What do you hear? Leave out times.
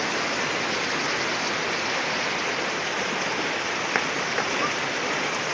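River water rushing and splashing as it pours over and through a bamboo-slat fish trap, a steady rush.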